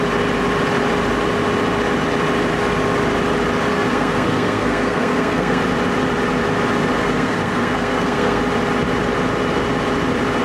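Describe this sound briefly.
Tour boat's engine running steadily while under way: an even, loud drone with a constant hum that does not change.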